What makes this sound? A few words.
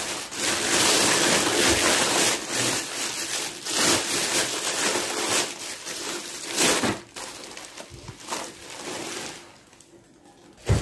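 dough, plastic bag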